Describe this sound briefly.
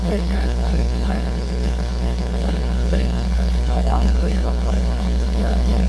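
Loud, steady 60 Hz mains hum with a buzzy stack of overtones. It is induced into the recording by the AC adapter powering the camera, a grounding fault in the recording. Faint wavering sounds come and go beneath the hum.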